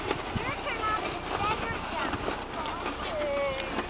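Distant, unintelligible voices calling out in short rising and falling cries, with one longer falling call near the end.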